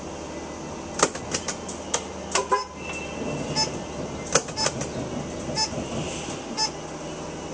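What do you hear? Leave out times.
Car engine and road noise heard from inside the cabin as the car drives through a cone course.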